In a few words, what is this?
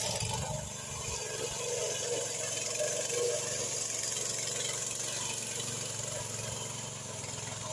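engine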